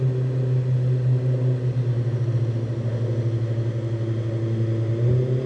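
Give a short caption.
A boat motor running steadily with a low hum.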